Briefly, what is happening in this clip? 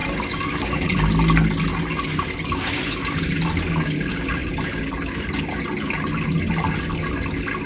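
Aquarium water steadily bubbling and trickling from the double-cascade filter's return and the rising air stream, over a steady low hum.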